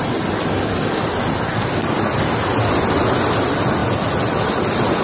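Steady rushing of water cascading over boulders in a waterfall stream.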